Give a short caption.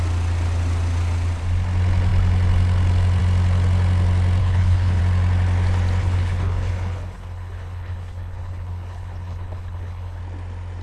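Narrowboat engine running with a steady low hum.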